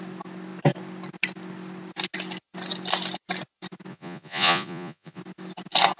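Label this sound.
card pack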